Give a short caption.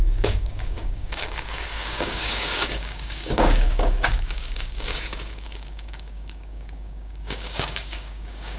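Plastic shrink-wrap on a vinyl LP sleeve being slit with a knife and pulled off, crinkling and tearing in irregular bursts. A few dull thumps come from the record being handled.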